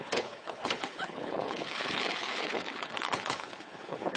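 Aerial fireworks shells bursting overhead: sharp bangs, two in the first second, a quick cluster of several about three seconds in and another near the end, over a steady hiss of crackle and crowd noise.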